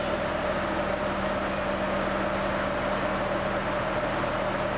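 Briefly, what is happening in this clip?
Network Rail Class 950 diesel multiple unit 950001 running into the platform.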